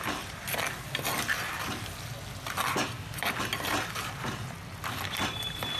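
A spoon stirring spiced crab masala in a clay cooking pot, giving irregular scrapes and knocks against the pot.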